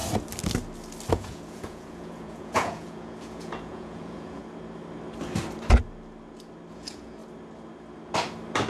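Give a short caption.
Cardboard trading-card box being handled and opened by hand: scattered taps, knocks and scrapes of cardboard as the lid comes off, over a steady low hum.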